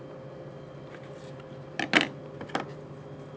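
A quick cluster of sharp clicks about one and a half seconds in and a smaller pair just under a second later: a kitchen knife and a metal coring tube handled against a plastic tray, over a faint steady room hum.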